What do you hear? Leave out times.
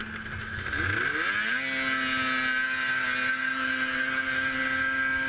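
1981 Arctic Cat El Tigre 6000 snowmobile's 500cc two-stroke engine at a race start.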